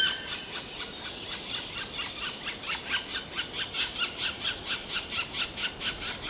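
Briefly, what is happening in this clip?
Black woodpecker nestlings begging from inside the nest hole.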